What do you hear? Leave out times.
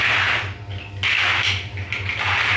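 Loose plastic toy building bricks rattling and clattering as they are handled, in about five rough bursts.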